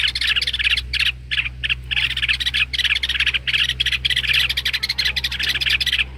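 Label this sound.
bird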